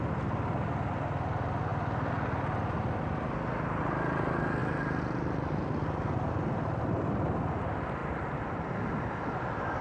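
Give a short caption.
A motorbike running steadily at riding speed, its engine hum mixed with tyre and road noise on a rough, damaged concrete road.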